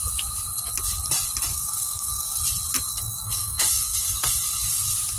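Trigger spray bottle squirting water in several short bursts onto a hot steel pipe, the water sizzling off as steam, over the steady rumble of a propane burner.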